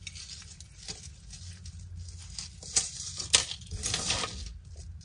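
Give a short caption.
Beaded necklaces and cord strands being handled and pulled apart on a cloth: faint rustling with scattered small clicks of beads and clasps.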